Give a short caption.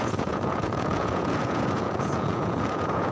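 Wind buffeting the microphone on a moving motorcycle, over the engine running steadily, with a steady high whine.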